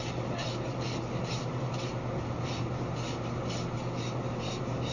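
Hand meat saw cutting through beef loin bone in steady back-and-forth strokes, about two to three rasping strokes a second, over a steady low hum.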